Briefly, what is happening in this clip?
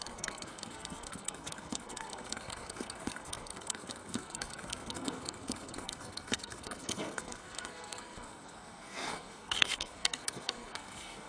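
Willcox & Gibbs single-thread chain-stitch sewing machine running while it sews a seam through velvet.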